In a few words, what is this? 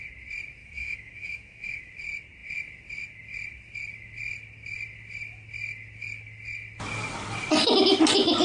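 chirp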